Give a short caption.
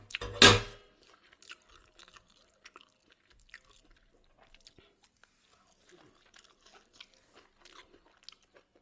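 Close-up chewing and mouth sounds of a person eating fried fish and fried eggplant, with small clicks and smacks throughout.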